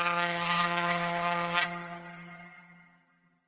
Truck Horn Long Length
I created this big truck sound by tunning a virtual electric guitar program. I feel it sound more good for horror genre. Its all free enjoy.
FREE
Big-Truck, Press-Horn, Transport, Truck, Long, Semi-Truck, Longer, Big, Trucker